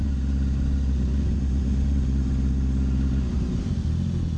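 Honda CBR650R's inline-four engine running steadily at low road speed, heard from the rider's seat. About three and a half seconds in, its note drops and settles lower as the throttle is eased off and the bike slows.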